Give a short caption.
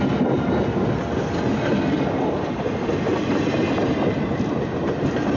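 Double-stack intermodal freight train rolling past: steady wheel and rail noise with a clickety-clack of wheels.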